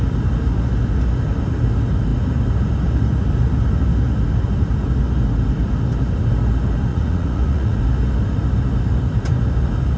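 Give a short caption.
Steady jet airliner cabin noise on approach to landing: an even low rumble of engines and rushing air with a faint steady hum over it.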